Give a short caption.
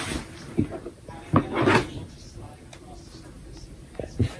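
Fabric scissors cutting scrap cloth and the cloth being handled: a few scattered faint snips and rustles.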